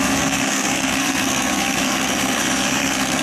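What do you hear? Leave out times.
Sawmill engine running loud and fast.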